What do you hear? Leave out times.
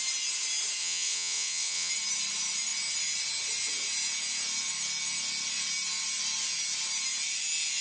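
Stick arc welding on a steel gate: the arc gives a steady, high hiss.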